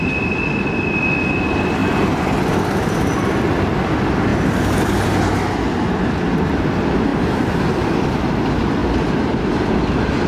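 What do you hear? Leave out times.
Freight train cars rolling past steadily on the rails.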